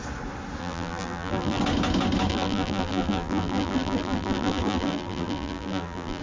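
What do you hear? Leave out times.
Kitchen work at a gas stove: scattered knocks and clinks of pots, pans and lids.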